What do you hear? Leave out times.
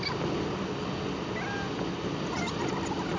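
Steady road and engine noise inside a moving car, with a dog whimpering in short high whines a few times.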